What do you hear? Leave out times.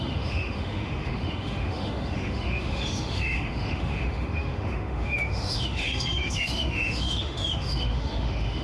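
Songbirds chirping and twittering in trees: many short, high calls in quick bursts, over a steady low rumble.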